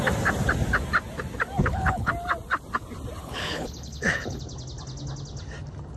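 A person laughing hard in quick, high-pitched bursts, about four a second, over the rush of breaking surf. The laughter and surf stop abruptly about three and a half seconds in, leaving quieter outdoor sound.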